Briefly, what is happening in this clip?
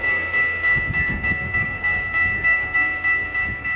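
Alaska Railroad Denali Star passenger cars rolling past with a steady rumble and wheel clatter.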